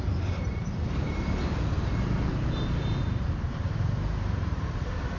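Motor scooter running along a city street with road and traffic noise, a steady low rumble that eases a little toward the end.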